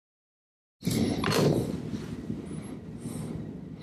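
Dead silence for about a second, then handling sounds as a tulle fabric print studded with small 3D-printed plastic dots is lifted off the printer's build plate: one sharp click or scrape about half a second after the sound starts, then faint, uneven rustling.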